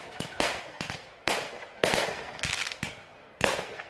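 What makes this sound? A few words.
fireworks cake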